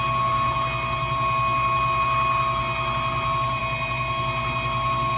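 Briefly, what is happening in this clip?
Hot air rework station blowing steadily, a constant fan whir and air hiss with a steady whine. It is heating the PLL configuration resistors on the CPU card to reflow their solder so they can be moved with tweezers.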